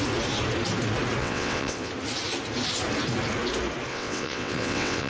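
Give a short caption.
Steady running water with a few brief knocks.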